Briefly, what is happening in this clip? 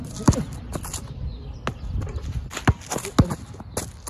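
A basketball bouncing on a hard court.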